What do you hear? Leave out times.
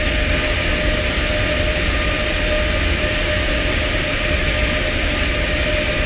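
Steady ship machinery noise: a constant hiss with an unchanging humming whine over a low rumble.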